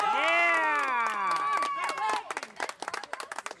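Spectators cheering a player's introduction: several voices in long shouts falling in pitch for about two and a half seconds, then clapping.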